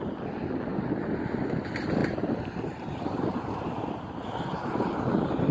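Wind buffeting an outdoor microphone in gusts, with two faint clicks about one and a half seconds in.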